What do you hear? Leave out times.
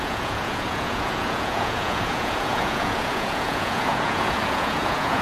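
Road traffic on a city street: cars passing in a steady stream, the noise swelling and fading as they go by.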